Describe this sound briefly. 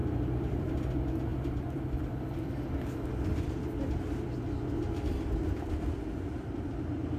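Iveco Crossway LE city bus's diesel engine idling steadily while the bus stands still, with people's voices around it.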